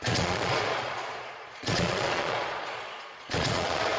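Speed bag rattling rapidly against its rebound platform under fast punches, a dense machine-gun-like patter. It comes in three surges, each starting sharply and fading over about a second and a half.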